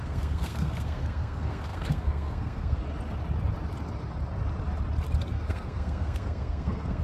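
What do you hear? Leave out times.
A boat's engine running with a steady low rumble, with wind and water noise on the microphone.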